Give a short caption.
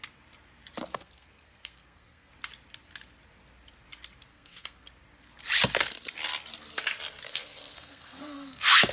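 Beyblade Burst spinning tops (Mirage Fafnir and Brave Valkyrie) in a plastic stadium. After a few light clicks and a sharp knock.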